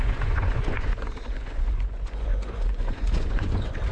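Mountain bike riding over a rough dirt and stone trail: a steady low rumble of wind and ground vibration on the handlebar camera's microphone, with a run of small clicks and rattles from the tyres and bike over loose stones.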